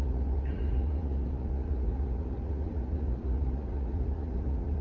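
Steady low rumble of tyre and engine noise heard inside a car driving along a highway.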